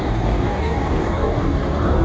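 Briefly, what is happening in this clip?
Blue Bird All American rear-engine CNG school bus pulling away and driving off, its engine running under load as it moves off. A steady whine rides over the engine, dipping in pitch early on and climbing again later.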